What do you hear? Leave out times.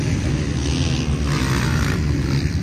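Several off-road racing motorcycles running across loose beach sand, their engine pitch repeatedly rising and falling as the riders rev and shift, over a steady low drone.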